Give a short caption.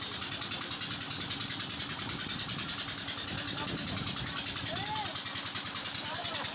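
A small engine running steadily with a rapid, even pulse.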